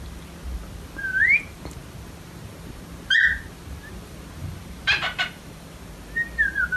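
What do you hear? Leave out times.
Cockatiel whistling and calling.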